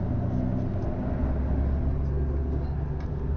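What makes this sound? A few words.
bus engine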